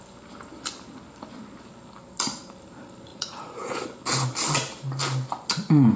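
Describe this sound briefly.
Mouth sounds of someone eating shrimp boil with their fingers. A few separate wet clicks come first.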